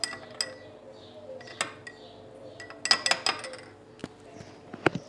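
A spoon clinking against a glass mixing bowl and a drinking glass while dough ingredients are measured in. The clinks come in a few quick clusters, with single sharp knocks near the end.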